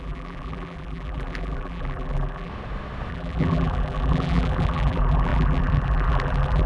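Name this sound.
vehicle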